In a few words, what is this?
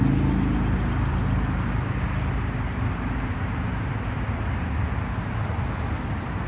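vehicle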